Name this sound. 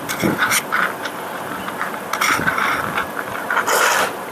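cat kibble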